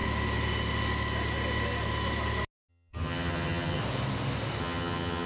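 Pump engine running steadily with a constant high whine. After a sudden half-second break, a steady rushing hiss of water jetting from a fire hose, over a low engine hum.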